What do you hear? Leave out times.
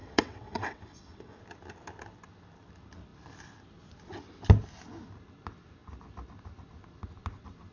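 Cardboard boxes and a plastic puck case being handled on a table: scattered taps, knocks and rustling, with a few louder knocks.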